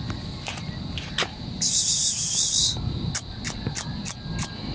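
Insects chirring outdoors: a steady high whine throughout, with a louder high buzz about two seconds in that lasts about a second. A little over three seconds in come five light, sharp clicks.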